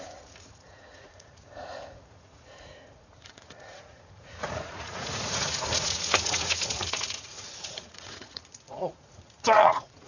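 Crunching and scraping of gravel and rock as a person crawls and shifts through a tight mine tunnel. The movement turns into a dense run of crackles and clicks about halfway through, and a short vocal sound comes near the end.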